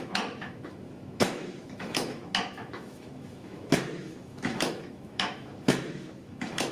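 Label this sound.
chiropractic adjustment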